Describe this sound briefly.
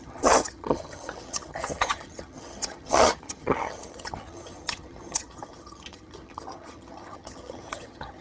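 Close-up eating sounds: steady chewing and small wet mouth clicks.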